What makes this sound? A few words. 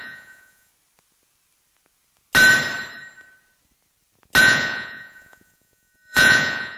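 hammer on anvil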